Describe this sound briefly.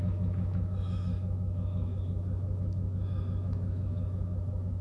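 Steady, deep low rumble filling the cabin of a 2006 Ford Expedition, unchanging in pitch.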